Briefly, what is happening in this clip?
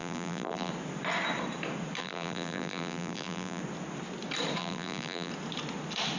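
Irregular metallic clinks and knocks of a wrench being worked against a motorcycle engine while the oil filter is taken off, each with a short ring.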